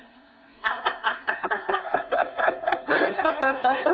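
Rapid run of laughter-like vocal sounds, short pitched calls tumbling one after another, starting about a second in after a near-quiet moment.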